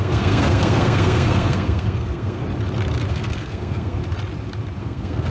Old window gusty wind
A recording of wind and rain at an old window. The wind is gusty and is whistling through the gaps. Could create a a great creepy background atmosphere.
spooky-atmosphere, old-window, wind, windy, creepy-vibe, winter, gust, whistling-wind, weather, gusts, cold, isolated, gale, bleak, storm